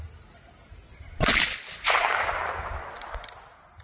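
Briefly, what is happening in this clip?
.22 rifle firing a single shot, sharp and sudden.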